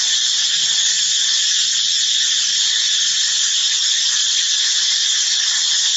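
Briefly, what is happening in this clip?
Steady high-pitched chorus of insects chirring without a break, with a few faint clicks.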